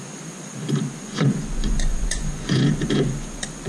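Metal clicks and knocks as a brake master cylinder and its metal lid are handled and set onto the power brake booster: several separate taps, the loudest about one and a half seconds in and a quick cluster near three seconds.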